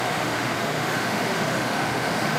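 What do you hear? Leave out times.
Steady background hiss with no distinct sound events: the room or recording noise of a pause in speech.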